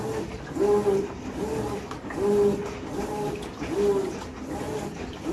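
Brastemp BWK14 top-load washing machine agitating a load of towels in water: the motor hum rises and falls in a steady rhythm with each back-and-forth stroke of the agitator, over the slosh of water and wet fabric.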